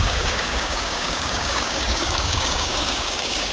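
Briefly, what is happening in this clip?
Fremont River flowing over its bed: a steady rush of water.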